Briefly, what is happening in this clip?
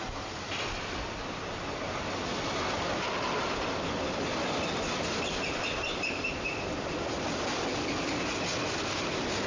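A long freight train rolling past close by, its wheels clattering over the rail joints in a steady rumble, with short wheel squeals now and then.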